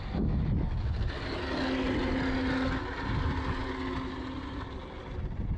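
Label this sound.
vehicle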